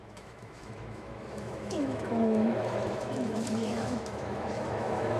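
A low wordless human voice, a murmur whose pitch rises and falls, starting about two seconds in and returning near the end, over faint scattered clicks.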